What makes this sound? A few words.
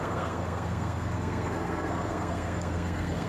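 motorcycle engine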